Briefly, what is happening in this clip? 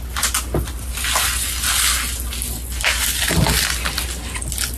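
Pop Rocks popping candy crackling in the mouth: faint, irregular tiny pops with patches of fizzing hiss.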